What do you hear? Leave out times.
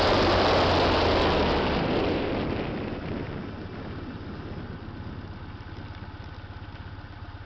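Motorcycle riding along at road speed, its engine running under heavy wind rush on the microphone.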